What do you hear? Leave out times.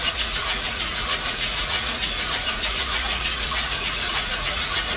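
Hand-cranked drum coffee roaster turning over a portable gas burner: coffee beans rattling and tumbling inside the perforated drum, over a steady hiss. The sound is even throughout, with no cracks or pops standing out.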